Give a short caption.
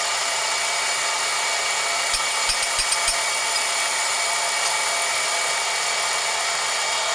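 Manual metal lathe turning down a crusher-machine shaft, running with a steady whine and the hiss of the tool cutting.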